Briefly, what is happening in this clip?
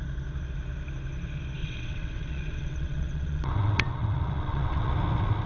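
Gyroplane engine and rotor running steadily in flight, heard inside the enclosed cockpit as a constant drone; the sound changes abruptly a few times.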